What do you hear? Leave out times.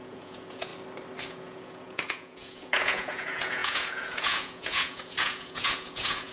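Loud off-camera crinkling and crackling, like thin material being handled.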